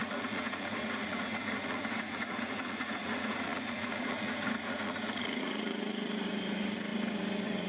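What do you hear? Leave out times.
Benchtop metal lathe running an end mill clamped in its chuck, milling a metal workpiece held in a milling attachment: steady motor and cutting noise.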